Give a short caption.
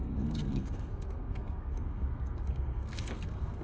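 Steady low rumble inside a car.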